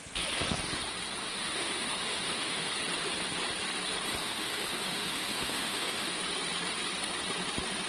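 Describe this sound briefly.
Small stream running through a narrow rock channel.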